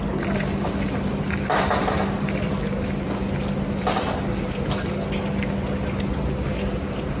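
Roof construction work: a steady machine hum, with a sharp knock about two seconds in and a lighter knock about four seconds in.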